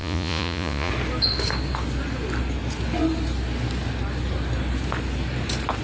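Outdoor ambience on a phone microphone: a steady low rumble of wind on the mic, with faint distant voices and a brief high tone about a second in.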